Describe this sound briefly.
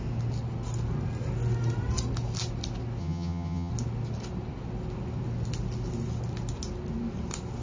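Scissors snipping through tape binding a bundle of plastic vials, with a few sharp snips and handling clicks spread through.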